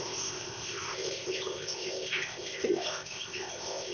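Steady trickle of running water in a turtle tank, with small irregular splashes and drips, and one short louder sound just before three seconds in.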